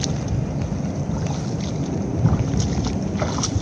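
Steady low rumble of wind buffeting the microphone in open country, with a few faint short clicks and splashes from walking through shallow water.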